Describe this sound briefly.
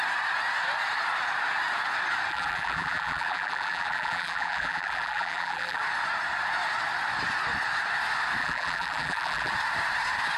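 A huge flock of snow geese calling all at once: a dense, unbroken din of overlapping honks that eases slightly in loudness over time, with a few brief low thumps.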